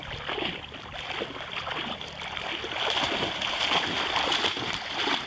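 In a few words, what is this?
dog splashing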